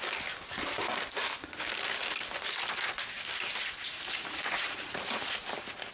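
Cardboard box flaps and crumpled brown kraft packing paper crinkling and rustling as the box is unpacked and a folded paper letter is pulled out and opened. A run of short crackles and rustles that dies away near the end.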